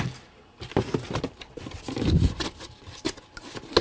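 Cardboard box being handled and its flaps folded shut: scattered scrapes, rustles and light knocks, with a duller thump about two seconds in.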